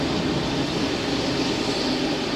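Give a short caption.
Bell 427 helicopter's twin Pratt & Whitney PW207D turboshaft engines running during start-up.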